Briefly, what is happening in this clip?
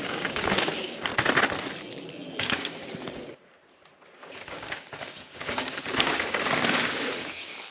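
Mountain bike tyres crunching and rattling over a dry dirt and rock trail as riders pass, in several passes broken by abrupt cuts, with quieter muffled stretches between them.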